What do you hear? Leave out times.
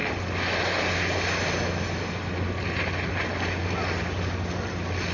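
Steady low hum of a ship's engine over the wash of the sea, with wind gusting on the microphone several times.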